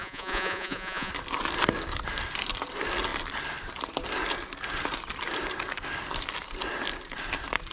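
A cyclist breathing hard, about one heavy breath a second, while pedalling a mountain bike up a steep climb in the lowest gear, with scattered clicks throughout.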